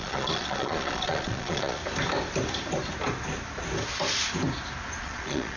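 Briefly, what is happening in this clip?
Metal parts and tools clinking and knocking irregularly as a new bearing is worked onto a car alternator's rotor shaft by hand.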